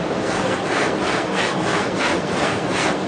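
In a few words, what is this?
cloth wiping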